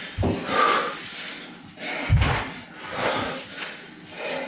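A man breathing hard after a dumbbell lunge set, with loud breaths about once a second. Now and then there is a short dull thump.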